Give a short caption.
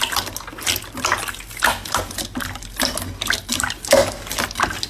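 Hands squishing and kneading slime, making wet, sticky pops and clicks in quick irregular succession.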